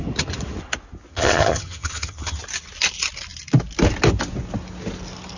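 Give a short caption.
Handling noise of a person getting out of a parked car: rustling and a run of sharp clicks.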